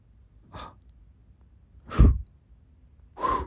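A person's voice making four short, breathy gasps about a second apart, the loudest about two seconds in.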